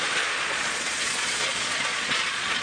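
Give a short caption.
Loaded prowler sled pushed across a concrete floor, its metal runners scraping in a loud, steady rush.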